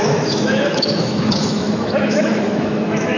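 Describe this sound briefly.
Indoor basketball game: a ball repeatedly bouncing on a wooden court amid short sharp knocks and thuds of play, with players' scattered shouts, all echoing in a large sports hall.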